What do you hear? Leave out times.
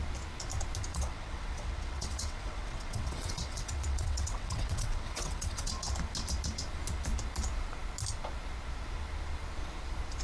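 Typing on a computer keyboard.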